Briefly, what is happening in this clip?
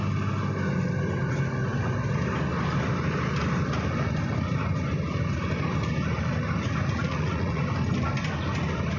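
Steady engine hum and road noise of a vehicle driving at speed, heard from inside its cabin.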